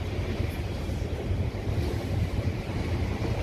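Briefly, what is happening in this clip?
South Western Railway Siemens Desiro electric multiple unit passing close by, with a steady rumble from its wheels on the track.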